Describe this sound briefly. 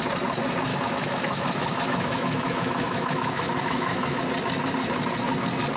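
Meat grinder running steadily as its auger crushes a bar of soap and forces the flakes through the cutting plate.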